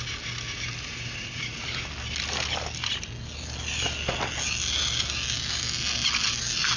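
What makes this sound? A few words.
toy train motor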